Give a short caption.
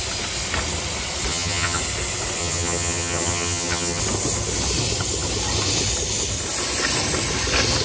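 Narrow-gauge steam locomotive letting off a steady hiss of steam, with occasional sharp clicks and knocks.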